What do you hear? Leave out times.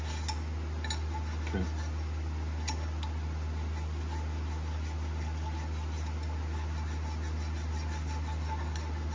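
Small metal file rasping back and forth in the pad-clip seats of a steel brake caliper bracket, scraping out rust and crust. The strokes repeat steadily.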